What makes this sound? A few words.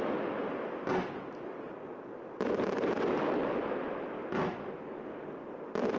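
fireworks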